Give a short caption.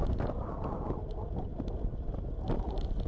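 Wind rumble and tyre noise on a handlebar-mounted action camera's microphone as a drop-bar bicycle rolls along an asphalt street, with light clicks and rattles from the bike and mount over the road surface.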